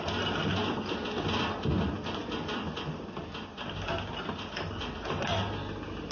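A quick-disconnect being worked on a Cornelius keg's post: quiet handling with two sharp clicks, one about two seconds in and a louder one near the end, as the fitting comes off the post.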